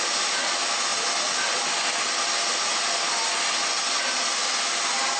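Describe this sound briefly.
Steam hissing steadily from a steam locomotive standing in steam.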